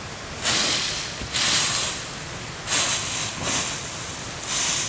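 Footsteps crunching through dry fallen leaves, about five steps roughly a second apart.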